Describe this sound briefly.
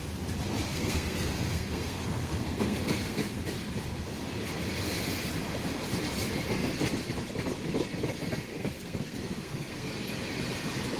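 Loud freight train of tank cars, boxcars and covered hoppers rolling past, its wheels clattering over the rails.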